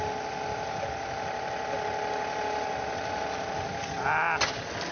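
John Deere compact tractor's diesel engine running steadily while its loader grapple works a load of limbs. About four seconds in there is a brief pitched, wavering sound, then a single sharp click.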